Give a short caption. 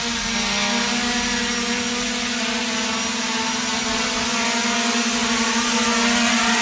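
8-inch FPV quadcopter, four Xing 2806.5 1800KV brushless motors spinning 8x4.5 three-blade props, flying low with a steady high whine.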